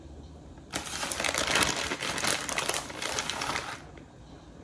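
Plastic bag of shredded cheese crinkling as a hand grabs cheese out of it, for about three seconds starting about a second in.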